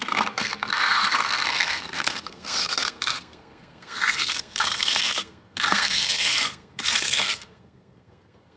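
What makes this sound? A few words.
frost scraping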